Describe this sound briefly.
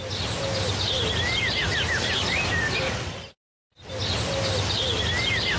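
Birds singing over a low outdoor hiss, with short chirps and quick rising and falling whistled phrases and a few lower calls.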